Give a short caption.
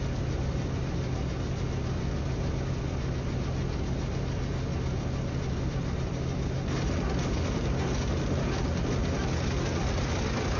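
1941 Farmall H's four-cylinder engine running steadily, turning a Gehl corn chopper through its driveshaft.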